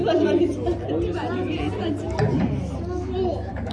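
Indistinct voices of several people talking at once in a busy room, over a steady low hum.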